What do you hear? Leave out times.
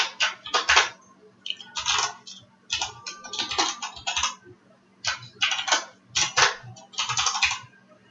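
Keystrokes on a computer keyboard as code is typed, coming in quick bursts of several keys with short pauses between them.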